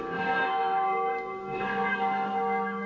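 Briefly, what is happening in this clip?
Church bells ringing, struck over and over, each stroke ringing on into the next.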